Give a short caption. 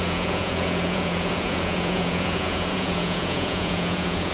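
A ferry's engines running at cruising speed: a steady low drone, with the rush of the churning wake and the air underneath.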